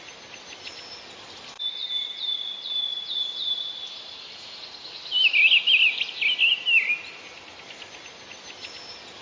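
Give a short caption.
Songbird singing.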